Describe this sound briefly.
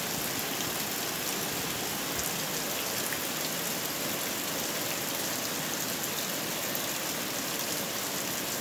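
Steady rain falling on garden foliage, potted plants and waterlogged ground: a dense, even hiss of drops.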